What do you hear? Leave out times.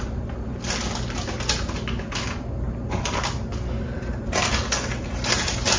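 Parchment paper crinkling and crackling in irregular bursts as it is pressed and folded into a glass loaf pan by hand, with a few sharp clicks.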